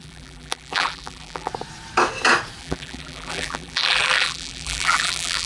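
Minced garlic tipped into hot oil in a metal wok, with sharp clinks of the bowl and spoon against the pan and scraping of a spatula stirring it. A sizzle breaks out about three and a half seconds in and carries on as a steady hiss as the garlic starts to fry.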